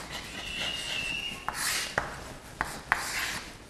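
Chalk writing on a blackboard: faint scratching strokes, broken by several short taps as the chalk meets the board, with one louder stroke about two seconds in.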